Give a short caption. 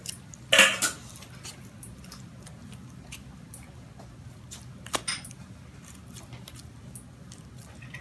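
Boning knife cutting and scraping through raw chicken leg meat on a plastic cutting board: quiet wet handling and cutting sounds over a steady low room hum.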